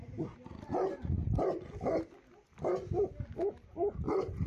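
Tibetan mastiff barking, a run of about ten very deep barks in quick succession, two to three a second at the fastest.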